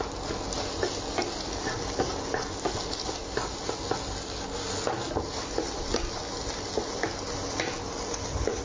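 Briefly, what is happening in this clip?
Rice and egg sizzling in hot oil in a nonstick wok, stir-fried with a wooden spatula that scrapes and knocks against the pan in frequent short clicks.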